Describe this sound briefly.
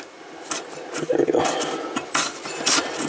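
Small pliers working the nut on a panel-mount fuse holder in a metal power-supply chassis: scattered light metal clicks and scrapes.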